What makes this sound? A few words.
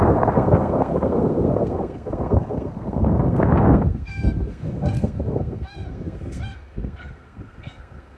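goose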